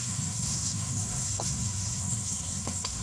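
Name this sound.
engine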